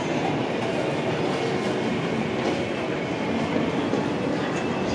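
Steady low rumbling background noise of a busy building interior, with no single event standing out.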